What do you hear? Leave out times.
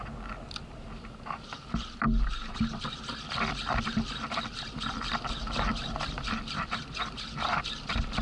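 Spinning reel cranked fast while jigging from a kayak.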